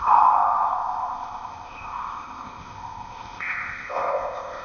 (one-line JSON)
{"title": "Alnwick Gardens, Alnwick, UK - Wind to play ...", "date": "2017-09-25 12:30:00", "description": "Wind to play ... please turn the handle gently ... thank you the Fairy Queen ... and thats what you get ... Alnwick Gardens ... part of the Garden of Fairy Tales feature ... open lavalier mics clipped to a sandwich box ... background noise ... some gentle winding can heard in the background ...", "latitude": "55.41", "longitude": "-1.70", "altitude": "61", "timezone": "Europe/London"}